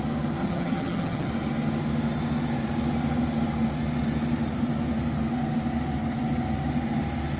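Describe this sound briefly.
Yanmar rice combine harvester's diesel engine running steadily under load while it cuts and threshes rice.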